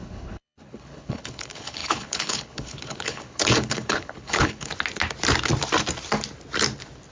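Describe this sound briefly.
Slime being pressed, kneaded and squeezed by hand in a bowl: a dense run of sharp crackling pops and clicks.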